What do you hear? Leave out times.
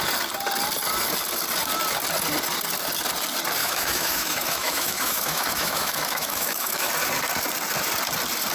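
Footsteps crunching on packed snow, a steady run of crisp crunches while walking.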